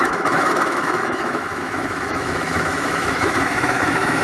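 Corded electric drill starting up a fraction of half a second in, then running steadily under load as it cuts a hole through the car's sheet-metal body.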